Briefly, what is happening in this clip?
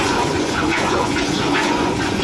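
Hand milking of a cow: streams of milk squirting from the teats into a steel pail in a fast, irregular run of hissing splashes.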